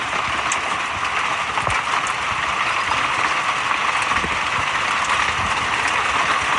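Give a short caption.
Hail and rain coming down steadily: a dense, even hiss of falling precipitation with scattered sharp ticks of individual hailstones striking.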